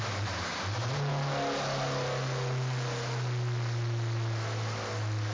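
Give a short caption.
Ford Escort RS Turbo's turbocharged 1.6 four-cylinder engine running loud under load on a rolling road, over a steady rushing noise.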